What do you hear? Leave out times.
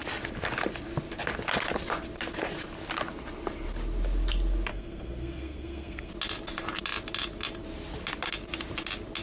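Close-miked fingernail taps and clicks on food packaging.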